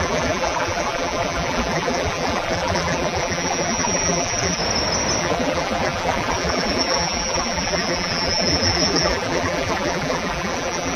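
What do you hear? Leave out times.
Steady rushing of a shallow, rocky mountain river.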